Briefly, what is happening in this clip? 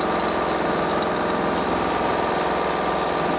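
High-speed multi-needle quilting machine running steadily, its rows of needle heads stitching quilted fabric in a continuous mechanical hum.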